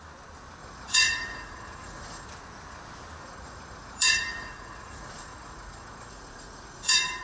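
A clock-tower bell struck three times, about three seconds apart, each strike ringing out and fading, over a steady low hum.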